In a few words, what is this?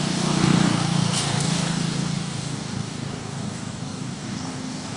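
vehicle engine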